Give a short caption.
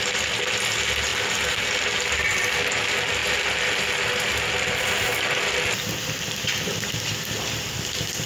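Sabudana vadas deep-frying in hot oil in a kadai, the oil sizzling steadily.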